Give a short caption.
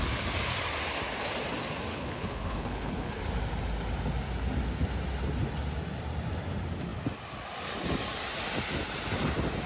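Floodwater rushing and splashing, with wind buffeting the microphone.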